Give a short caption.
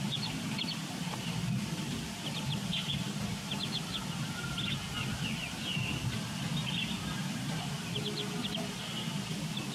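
Ducklings peeping: short, high-pitched chirps in clusters that come and go, over a low steady rumble.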